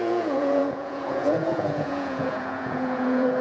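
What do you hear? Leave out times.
Sports car engines passing at speed on a race track, their notes rising and falling as they accelerate and lift, with sudden changes in pitch where one pass gives way to the next. Among them are a Porsche 911 with a rear wing and a Ferrari 458 Spider.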